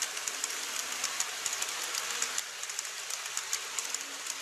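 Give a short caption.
Model train of an EH200 electric locomotive hauling a long rake of Taki 1000 tank wagons, running along the track: a dense, rapid clicking of wheels over rail joints over a steady running noise, with a faint motor hum.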